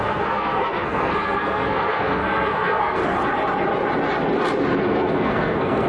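Loud, steady roar of a fighter jet's engine flying overhead in formation with a propeller plane. The pitch of the roar sinks slowly as the aircraft pass.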